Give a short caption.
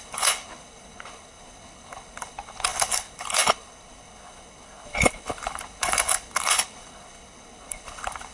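Camera shutter clicking.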